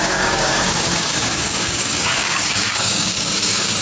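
Scale RC truck chassis driving over dirt, its small electric drive running with a steady hum. A few short crunches and knocks come from the wheels on rough ground about two to three seconds in.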